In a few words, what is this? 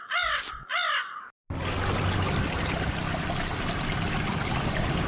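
crow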